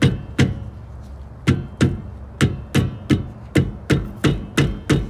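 Rubber mallet striking a trailer's hub-and-brake-drum on a Dexter 5,200 lb axle, knocking the hub loose to pull it off the spindle. About fourteen sharp knocks: three quick ones, a pause of about a second, then an even run of about three knocks a second.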